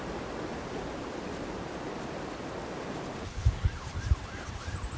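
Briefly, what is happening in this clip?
Steady rush of river water flowing past.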